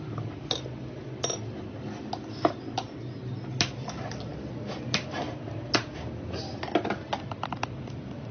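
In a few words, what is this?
mixer grinder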